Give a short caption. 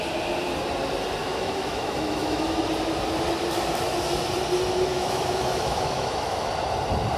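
Electric commuter train pulling out of an underground station: its traction motors whine in several tones that rise steadily as it gathers speed, over the rumble of wheels on rail.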